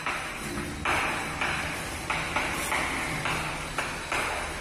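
Chalk tapping and scraping on a chalkboard as words are handwritten: a string of short, uneven clicks, about two a second.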